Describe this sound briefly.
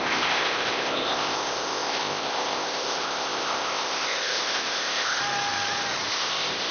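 Steady rush of wind buffeting the microphone during a tandem parachute descent under an open canopy.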